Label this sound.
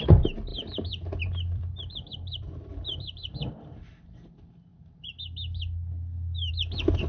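chick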